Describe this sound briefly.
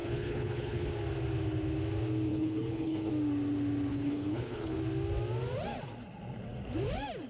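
Six-inch FPV freestyle quadcopter's four brushless motors (Konasty 1739KV on 6S, Azure 6145 props) buzzing, their pitch swinging up and down with the throttle.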